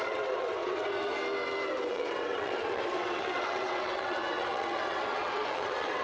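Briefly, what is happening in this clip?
Loud, steady din of a crowd in a basketball gym: many voices overlapping, with long held tones running through it.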